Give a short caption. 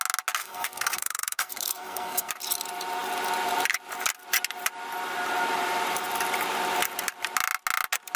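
Thin perforated metal sheets and copper sheeting being handled and laid against a wooden box on a workbench: light metallic clinks and rattles, irregular throughout, over a steady faint hum.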